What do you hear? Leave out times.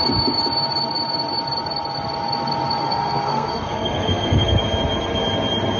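Metal lathe turning a steel compressor gas-jacket sleeve, the spindle and gears running steadily while the cutting tool shears off long curling chips. High-pitched squealing tones from the cut come and go.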